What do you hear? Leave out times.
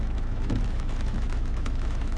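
Heavy rain on a moving car, heard from inside the cabin: a steady low road-and-engine rumble under the hiss of rain.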